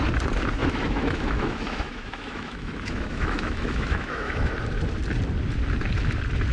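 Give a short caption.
Mountain bike riding down a wet dirt singletrack. Steady wind rumble on the microphone, with tyre noise and the bike's knocks and rattles over bumps.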